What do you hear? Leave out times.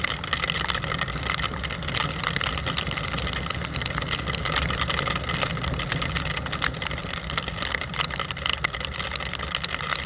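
Motorcycle engine running at road speed with wind rushing over the microphone.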